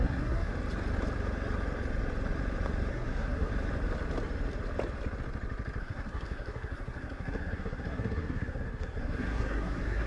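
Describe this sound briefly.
Honda CRF300 Rally's single-cylinder four-stroke engine running steadily as the motorcycle rides a rough dirt track, with a few short knocks.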